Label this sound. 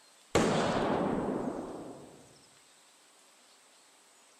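rifle shot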